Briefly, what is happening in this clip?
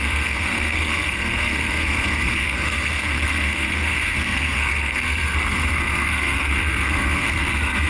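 Steady wind rush on the microphone of a camera moving along an asphalt road, with a continuous low rumble underneath and an even hiss.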